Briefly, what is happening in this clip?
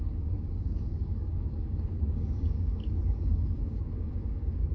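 Steady low rumble of a car moving in traffic, its engine and tyres on a wet road, heard from inside the cabin.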